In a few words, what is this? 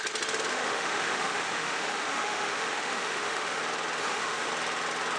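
lawn mower engine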